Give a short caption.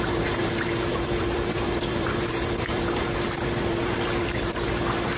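Swimming-pool water sloshing and trickling around a person wading slowly, with small splashes, over a steady hum.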